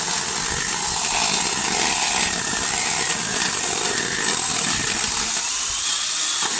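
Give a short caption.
Electric angle grinder fitted with a small chainsaw attachment, running at full speed and cutting through a wooden log.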